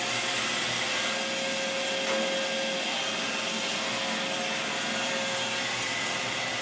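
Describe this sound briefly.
iRobot Roomba i3 robot vacuum running on a hard wooden floor.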